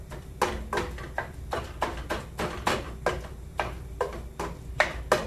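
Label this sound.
masher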